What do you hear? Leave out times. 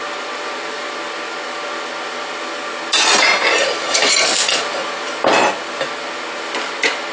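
Stick (arc) welding.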